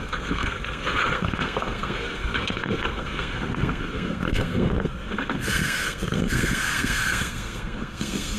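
Narrow-gauge steam locomotive running, heard from its cab: irregular clanks and knocks from the footplate and running gear, with bursts of steam hiss about six seconds and six and a half seconds in, and again near the end.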